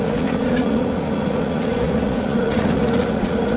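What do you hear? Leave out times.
Volvo EC380D excavator's diesel engine and hydraulics running steadily while working, heard from inside the cab. A constant drone carries hum tones that fade and return as the machine works, with a few sharp knocks.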